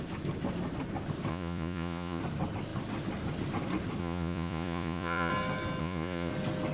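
A single bell strike about five seconds in, ringing on and fading over a couple of seconds, over a steady low rumbling noise.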